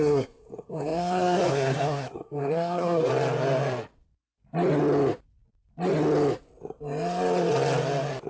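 Brown bear roaring: six drawn-out roars that rise and fall in pitch, in two similar groups of three, each a short roar followed by two longer ones.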